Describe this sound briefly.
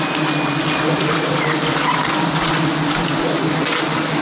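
A swarm of giant honeybees (Apis dorsata) buzzing in a steady, low drone from a large exposed colony on a tree branch, with scattered sharp clicks over it.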